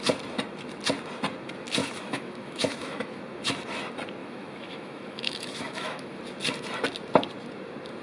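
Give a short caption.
Kitchen knife slicing turkey meat on a wooden cutting board.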